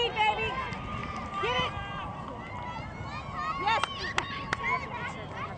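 Indistinct voices and shouts of sideline spectators and players across an open field, with a few sharp knocks about four seconds in.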